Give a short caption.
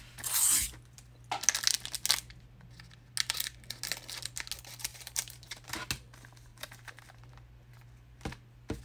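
Scissors snipping open foil trading-card packs, the foil wrappers crinkling and rustling as they are handled, in scattered clicks and short crinkly bursts.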